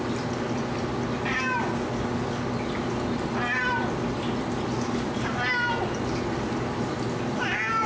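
Four short mewing animal calls, about two seconds apart, over a steady low hum.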